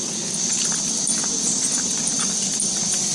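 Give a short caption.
Footsteps of a walk with scattered light clicks, over a steady high-pitched insect drone and a low outdoor rumble.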